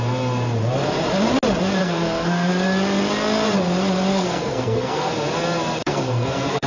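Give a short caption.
Rally car engine heard from inside the cockpit at full throttle, rising in pitch through each gear and dropping at each shift or lift, again and again.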